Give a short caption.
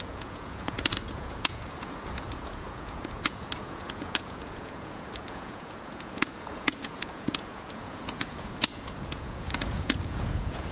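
Wood fire crackling with irregular sharp pops in a stainless steel fire pit. The metal chain of a cooking tripod jangles and clinks as a cast iron Dutch oven is hung over the flames.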